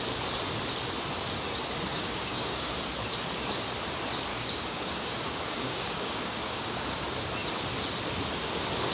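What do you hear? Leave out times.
Receding floodwater running across a park lawn in a steady rush.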